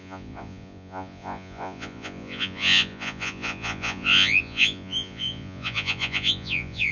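Javan myna singing: a fast run of sharp clicks and chirps with short whistled notes that slide downward, starting quietly and getting louder and denser about one and a half seconds in.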